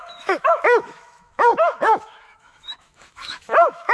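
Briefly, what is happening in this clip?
Mountain cur barking treed at the foot of a tree: quick, sharp barks in bursts of several at a time, with short pauses between bursts. This is the treed bark that tells the hunter a squirrel is up that tree.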